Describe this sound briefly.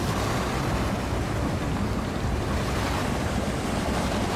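Wind blowing over the microphone and choppy sea water washing, a steady rushing noise with a few louder surges.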